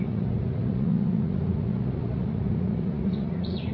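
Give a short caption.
A steady low hum.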